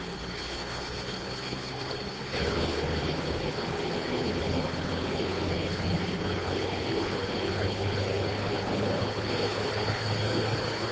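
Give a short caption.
Volkswagen car on a hub dynamometer accelerating at wide-open throttle, over a steady mechanical hum with a high whine.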